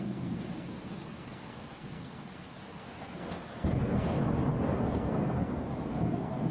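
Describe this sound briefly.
Thunderstorm with steady heavy rain.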